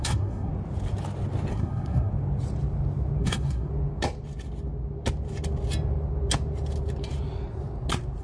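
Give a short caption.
A steel round-point shovel chopping and scraping into wet clay soil while a planting hole is dug: about ten sharp strikes at irregular intervals, over a steady low hum.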